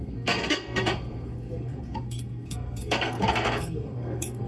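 Dishes and cutlery clattering in a few short bursts, with a sharp clink near the end, over a steady low hum.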